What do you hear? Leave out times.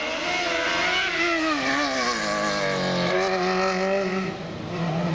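Race car engine driven hard through a cone slalom, revving up and lifting off again and again so that its pitch keeps climbing and falling.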